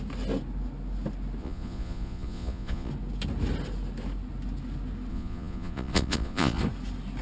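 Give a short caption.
Plastic radio trim bezel on a 2011 Jeep Compass dash being pried and pulled off: a scattered run of sharp clicks and snaps as its retaining clips let go, with jingling and rattling, over a steady low hum.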